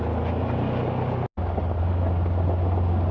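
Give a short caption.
Engine of a small vehicle running steadily as it is driven along, a low, even, pulsing drone.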